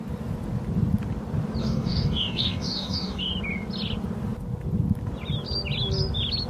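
A small songbird singing two phrases of quick, high, downward-slurred chirps, a few seconds apart, over a steady low background noise.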